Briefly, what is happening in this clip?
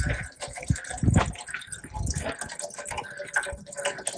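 Water dripping from a rainfall simulator's perforated pans onto two soil samples and trickling into plastic catch trays, with a few low knocks and thuds of handling.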